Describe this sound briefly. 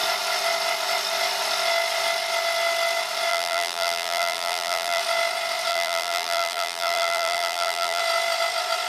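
CNC wood lathe turning a wooden spindle: a steady machine whine with the hiss of the cutter shaving the spinning wood.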